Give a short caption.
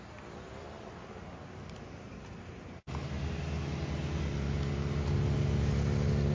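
Dodge Cummins diesel pickup trucks launching down a drag strip.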